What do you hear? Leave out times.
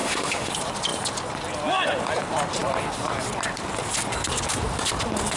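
A tennis point on a hard court.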